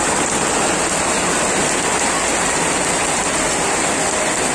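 Heavy rain pouring steadily onto a wet road, with scattered sharp drop hits close by.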